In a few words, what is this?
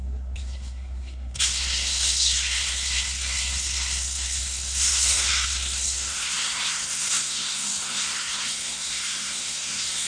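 hiss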